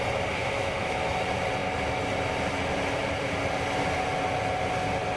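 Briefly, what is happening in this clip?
Gleaner S96 combine running while harvesting soybeans: a steady machinery drone with a constant whine.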